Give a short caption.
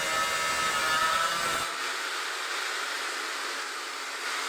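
Angle grinder cutting steel: a loud, steady whine with grating noise while the disc bites and throws sparks.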